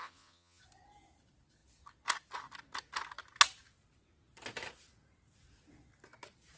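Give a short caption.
Hard plastic toy guns clicking and clacking as they are handled.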